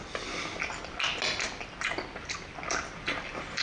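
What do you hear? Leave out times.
Close-up mouth sounds of someone eating creamy penne with peas in béchamel: wet chewing and smacking, with a few sharp clicks.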